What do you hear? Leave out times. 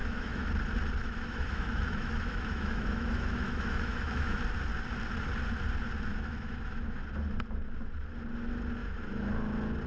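2014 Ford Mustang GT's 5.0-litre V8 with a straight-piped exhaust pulling away.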